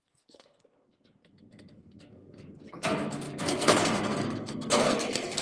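Metal fruit chute on casters being pushed across concrete: the wheels roll and the frame rattles. The sound builds over the first few seconds and is loudest in the second half.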